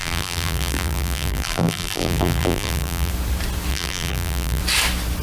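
Plywood cutoff being handled and set against a plywood wall: short wooden knocks and scrapes, the loudest cluster about one and a half seconds in, over a steady low electrical hum.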